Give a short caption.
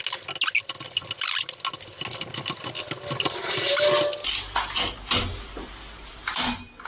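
Cylinder head bolts being broken loose with a socket and long breaker bar.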